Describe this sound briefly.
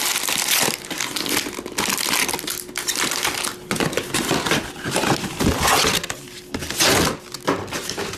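Foil trading-card pack wrappers crinkling and rustling as the packs are pulled from their cardboard box and stacked, in a steady run of irregular crackles.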